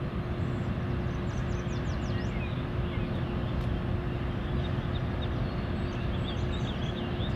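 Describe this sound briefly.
Steady low rumble with a constant hum, unbroken at an even level, with birds chirping and trilling over it.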